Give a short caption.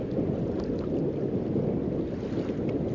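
Steady wind rushing over the microphone on open water, with water lapping at a kayak's hull. A few light clicks and knocks come from fishing gear being handled.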